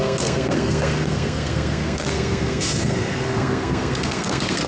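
Paintball markers firing during play: a few separate shots, then a quick string of shots near the end, over a steady low hum.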